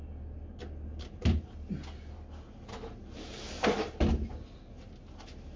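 A series of sharp knocks and clunks of tools and metal door-closer hardware being handled at a door. The loudest come about one and a half seconds in and as a pair about four seconds in, over a steady low hum.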